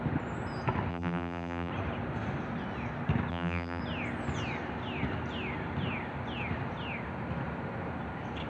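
A bird singing a run of about ten clear, down-slurred whistled notes, two or three a second, starting about two and a half seconds in and stopping a few seconds later, over a steady background hiss with a few faint clicks.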